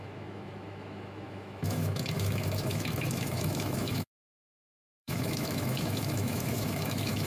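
Water from a tap fitted with a white tap filter starts running about one and a half seconds in, then pours in a steady stream into a ceramic basin. The sound cuts out completely for about a second midway, then the stream carries on.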